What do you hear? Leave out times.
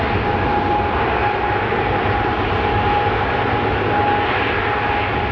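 Boeing 747 freighter's jet engines at take-off power during the take-off roll: a loud, steady engine noise with a high whine that slowly falls in pitch as the aircraft moves past.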